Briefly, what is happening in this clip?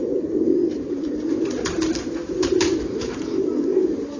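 Domestic pigeons cooing, one low warbling coo after another, with a few light clicks now and then.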